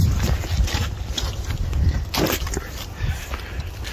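Wind rumbling on the microphone, with a few scattered clicks and knocks from footsteps on a path, the strongest about halfway through.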